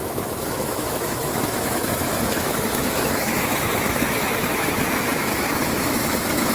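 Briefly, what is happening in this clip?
Water falling from a small cascade down a rocky bank and splashing into a stone-lined irrigation channel.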